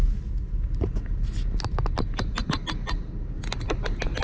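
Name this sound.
clicks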